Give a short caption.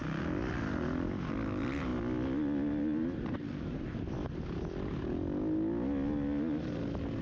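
GasGas MC 250 dirt bike engine being ridden hard, its pitch rising and falling over and over as the throttle is opened and closed.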